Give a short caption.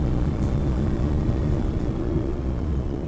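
DAF DB250 East Lancs Myllennium double-decker bus heard from inside the saloon while under way.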